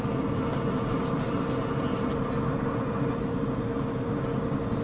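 Steady mechanical hum with a constant pitched tone, from the running fan of a Pit Boss Pro Series 1600 Elite pellet grill.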